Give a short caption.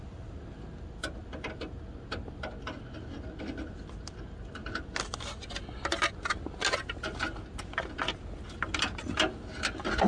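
Scattered clicks and knocks as an LED headlight and its mounting ring are handled and fitted into a pickup's headlight opening.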